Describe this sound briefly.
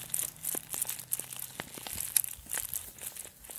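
Lambs and goat kids feeding in a pile of dry grass close to the microphone: irregular rustling, tearing and crunching of the stalks as they pull and chew, with dense crackles throughout.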